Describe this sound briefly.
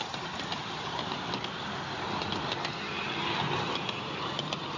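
Miniature 10¼ in gauge steam train running past with its passenger coaches: a steady running rumble with frequent clicks of the wheels on the track.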